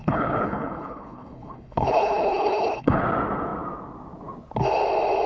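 Darth Vader's mechanical respirator breathing: three slow breaths, each in-and-out pair starting abruptly with a steady hiss and followed by a longer hiss that fades away.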